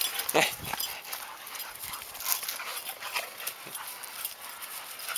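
Dogs playing rough on a dirt slope: paws scuffling and footfalls on the ground, with a brief louder sound about half a second in.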